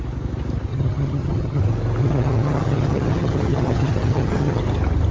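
Motorcycle engine running steadily while riding, getting louder about one and a half seconds in.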